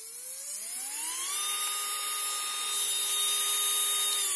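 Small DC motor driven by a PWM speed controller, spinning up with a whine that rises in pitch for about a second and a half as the controller soft-starts it. It then runs at steady full speed, and near the end the pitch starts to fall as the motor is slowly ramped down to a stop.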